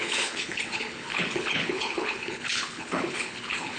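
A person chewing a mouthful of jollof rice close to the microphone: soft, wet mouth clicks at irregular intervals.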